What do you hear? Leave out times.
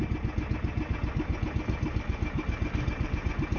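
Outrigger boat's engine running steadily, with a rapid, even chugging pulse.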